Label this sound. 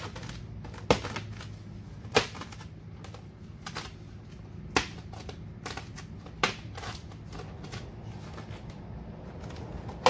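vinyl wrap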